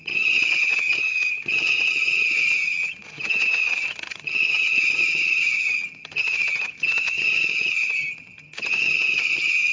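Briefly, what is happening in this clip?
Zeus Megatronix fireworks cake firing rapidly.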